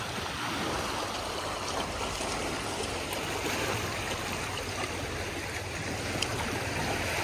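Small sea waves washing steadily over a rocky shore, a continuous splashing wash with faint clicks of water on stone.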